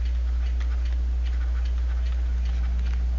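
A steady low hum with faint, irregular light ticks over it: a stylus on a drawing tablet as a word is handwritten.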